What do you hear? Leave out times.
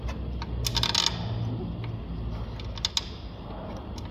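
Light metallic clicks and taps of parts being handled under a car.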